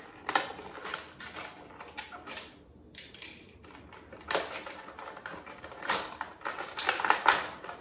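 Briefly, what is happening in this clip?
Clear plastic packaging tray crinkling and crackling in quick irregular clicks as an action figure is worked out of it by hand.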